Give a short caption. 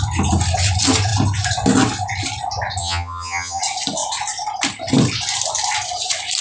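Water in a small betta tank splashing and sloshing in a few short bursts as a hand pushes a ketapang (Indian almond) leaf into it.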